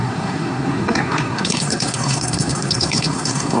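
Rainwater trapped inside a 2012 Lincoln MKS's door draining out of the bottom of the door and splattering onto the floor. A few drips come about a second in, then a rapid patter from about one and a half seconds in. The water has collected inside the door because its drains need clearing.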